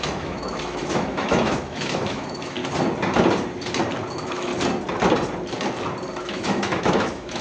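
Carry bag printing machine running, a clattering stroke about every two seconds as the press cycles, over a steady hum.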